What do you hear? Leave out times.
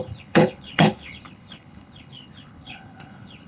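A golok (machete) blade struck down several times on a nail laid across a steel anvil: sharp metal strikes.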